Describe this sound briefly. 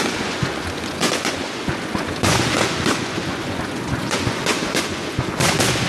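Fireworks display.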